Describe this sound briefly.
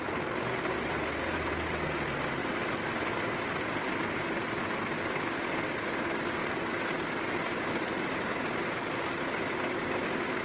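Heavy diesel tow-truck engine running steadily close by while its cable pulls in a wrecked container truck, with two brief deeper surges in the engine note.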